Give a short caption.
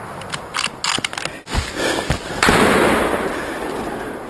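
A hunting rifle shot echoing and rolling away across the valley, a few sharp metallic clicks of the rifle's action being worked.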